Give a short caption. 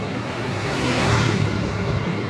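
Street traffic on a wet road: a steady hiss with engines running low underneath.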